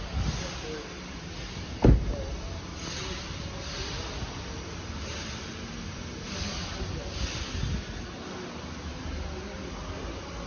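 A car door shut with one loud thump about two seconds in, over the steady low rumble of a service shop with soft hisses coming every second or so.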